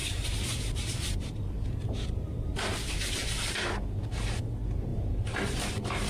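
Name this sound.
handling objects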